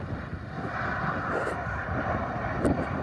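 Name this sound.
jet airliner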